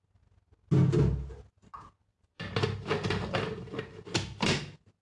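Hard plastic parts of a hand-blender chopper being fitted together: a thump about half a second in, then a run of knocks and clicks as the lid and motor unit are pressed onto the bowl, ending in a sharp click about four and a half seconds in. The motor is not running.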